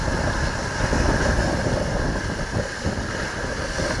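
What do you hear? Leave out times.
Wind buffeting a helmet camera's microphone, mixed with the rush of water as a kiteboard skims fast across the surf: a steady, noisy rushing.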